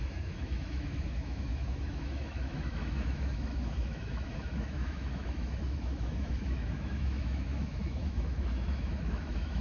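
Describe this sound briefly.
Freight cars of a CSX container train rolling past, a steady deep rumble of wheels on rail.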